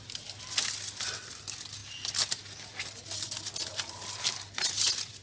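Dry, dead lower leaves of a dracaena being pulled and torn off the stem by hand: irregular crackling and rustling of dry leaf.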